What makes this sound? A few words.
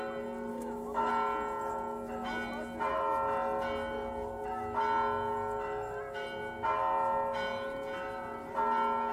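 church bell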